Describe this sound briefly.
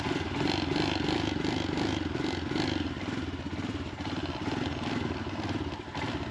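Motorcycle engine running as the bike is ridden, over a steady rushing noise.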